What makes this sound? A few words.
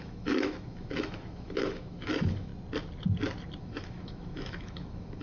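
cracker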